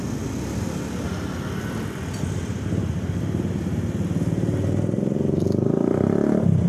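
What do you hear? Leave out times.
Street traffic going by, mostly motorcycle engines running.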